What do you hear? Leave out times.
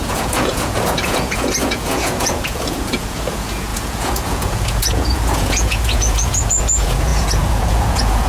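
Mixed aviary of small finches and parrots giving scattered short, high chirps and calls, with light clicks and knocks.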